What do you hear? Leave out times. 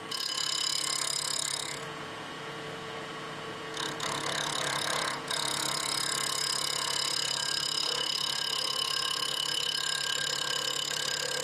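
Wood lathe running while a gouge makes light cuts on a wooden letter-opener blank mounted off its centre axis.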